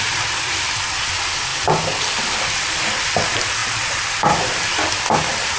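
Sliced onions frying in vegetable oil in a nonstick pan, a steady sizzle, at the start of browning them until golden. A wooden spatula knocks against the pan four times as they are stirred, loudest about two seconds in and again past four seconds.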